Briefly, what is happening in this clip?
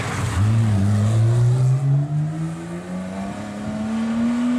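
Porsche 911's air-cooled flat-six engine on a rally stage.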